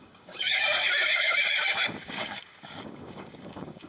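A horse whinnies once, a loud wavering call of about a second and a half that fades out, followed by softer hoofbeats on soft ground.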